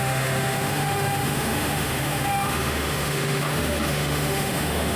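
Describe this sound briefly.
Hitachi mini excavator's diesel engine running steadily under a high, steady whine.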